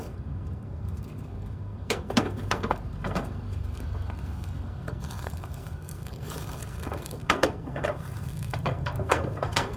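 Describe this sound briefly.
Puppies scrambling through dry leaves, twigs and grass.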